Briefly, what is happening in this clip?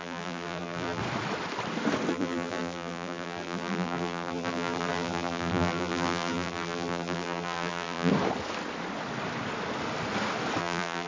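Sea waves washing and breaking against a rocky shore, starting a moment in.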